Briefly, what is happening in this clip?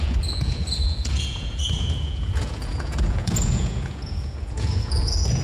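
Futsal ball being kicked and thudding on a wooden gym floor, with several sharp knocks.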